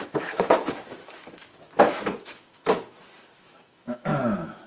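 Cardboard shipping box and foam packing tray being handled: a series of knocks and scrapes, the loudest about two seconds in and another just before three seconds.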